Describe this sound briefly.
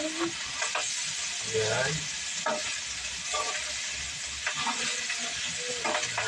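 Flaked stingray frying in oil in a pan, sizzling steadily while a spatula stirs it, with scattered sharp clicks and scrapes of the spatula against the pan.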